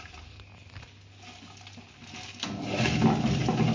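Table-top wet grinder running, its steel drum turning against the grooved stone roller. About two and a half seconds in, grated coconut, dried red chillies and spices are scraped into the drum and the grinding suddenly grows much louder as the masala paste starts being ground.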